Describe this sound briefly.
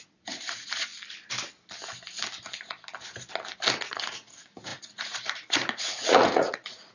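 Cardboard box flaps and a plastic bag being handled during an unboxing.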